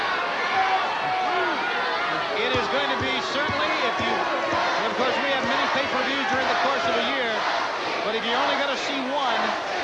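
Men's voices talking continuously over arena crowd noise, with a few thuds of bodies hitting a wrestling ring mat.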